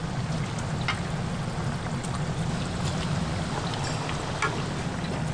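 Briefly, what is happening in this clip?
Chicken deep-frying in hot oil: a steady bubbling sizzle with scattered sharp clicks of utensils over a steady low hum.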